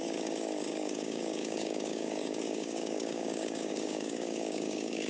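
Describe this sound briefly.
Husqvarna 125 two-stroke chainsaw with a modified exhaust running steadily at idle.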